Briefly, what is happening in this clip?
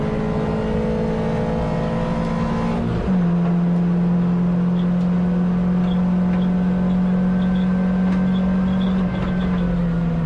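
Mini Cup race car's engine running hard under load, its note climbing slowly.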